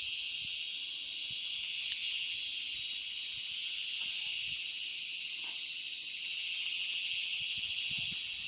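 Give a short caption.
Dense, steady chorus of insects at dusk, a continuous high-pitched shrilling with no break.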